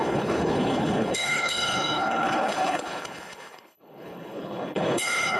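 Boxing ring bell struck twice, once about one and a half seconds in and again near the end, each stroke ringing out and dying away over crowd noise: the end of one round and the start of the next. Between the strokes the sound fades to near silence and back.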